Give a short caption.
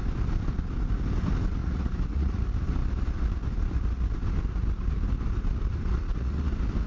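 Motorcycle being ridden along at a steady pace: engine and road noise under a heavy, even rush of wind on the helmet microphone, with no revs or gear changes standing out.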